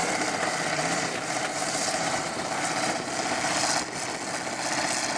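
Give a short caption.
Lifted 4x4 mud-bog trucks running hard at high revs as they plow through a mud pit. The engine pitch rises and falls with the throttle over a loud rushing noise.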